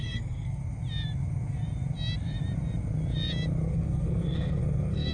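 Tropical jungle ambience: short chirping animal calls repeat about once a second over a steady insect drone, with a continuous low rumble underneath.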